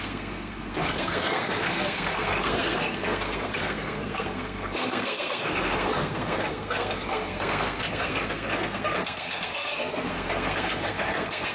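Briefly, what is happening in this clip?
Hydraulic breaker on a Cat backhoe loader hammering rapidly at brick and concrete rubble over the machine's running diesel engine.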